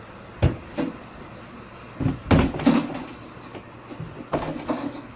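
About half a dozen sharp knocks and thumps of someone moving about a small room, from a door or cupboard shutting and things being handled on a desk. The strongest come about two to two and a half seconds in.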